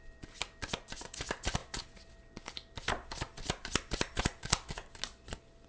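A Romantic Confessions oracle card deck being shuffled by hand: a quick, uneven run of card clicks and flicks.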